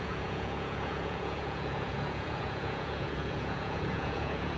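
Steady engine and road noise from an old motorcycle riding along a city street in traffic, with no change through the stretch.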